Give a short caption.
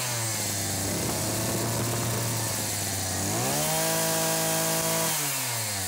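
Small carburetted engine running while its air-fuel mixture is adjusted.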